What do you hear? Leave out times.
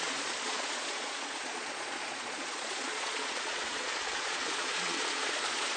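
Waterfall.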